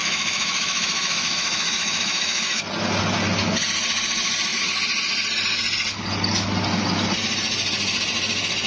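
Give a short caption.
Motor-driven spinning disc grinding the edge of a steel sickle blade: a steady harsh grinding noise over a low motor hum. The sound changes abruptly several times as the blade is worked.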